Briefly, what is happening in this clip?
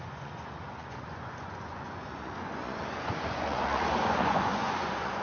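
A road vehicle passing.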